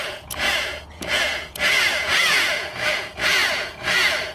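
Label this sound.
electric drill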